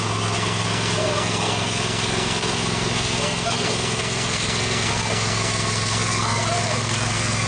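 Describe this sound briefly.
Engines of slow-moving parade vehicles running at low, steady revs.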